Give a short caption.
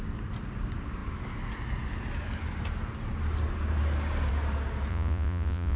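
Street traffic.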